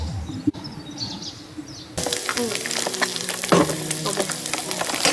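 An egg frying in oil in a nonstick pan on a portable gas stove: a steady sizzle full of crackles and spits that starts suddenly about two seconds in, with one loud pop near the middle.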